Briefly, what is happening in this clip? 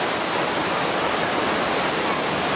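Steady rush and splash of a large column of water pouring from an opening in the ceiling into the pool below: the Rain Oculus, a man-made indoor water vortex rather than a fountain.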